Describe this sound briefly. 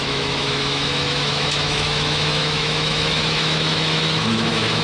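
Ford Fiesta Zetec race car's engine heard from inside the cabin, running hard under load on track.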